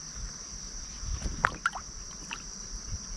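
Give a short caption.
Shallow stream water sloshing and splashing around someone wading and picking for freshwater snails, with a few sharp clicks of stones.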